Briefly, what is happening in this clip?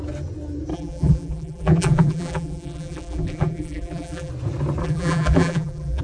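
Scattered clicks and knocks of hands pulling wire terminals off a refrigerator fan motor and handling its plastic parts, about half a dozen in all, over a steady low hum.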